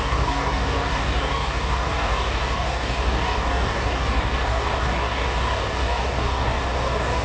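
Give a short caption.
Scania G-series tractor unit's diesel engine idling steadily.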